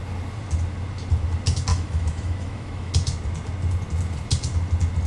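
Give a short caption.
Computer keyboard typing.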